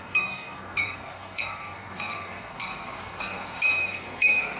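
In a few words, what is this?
train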